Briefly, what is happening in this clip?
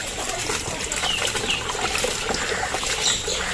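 Birds chirping now and then, short quick falling chirps, over faint outdoor background noise.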